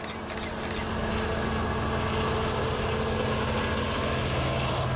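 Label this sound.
diesel locomotive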